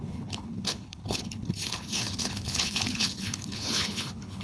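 Candy wrapper crinkling as it is scrunched up in the hands, in irregular small crackles that are busiest near the end.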